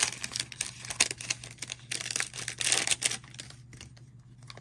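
Foil wrapper of a Panini Mosaic basketball card pack crinkling and tearing as it is ripped open, busiest over the first three seconds and thinning to faint rustling near the end.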